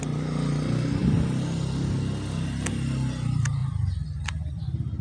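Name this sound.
motorcycle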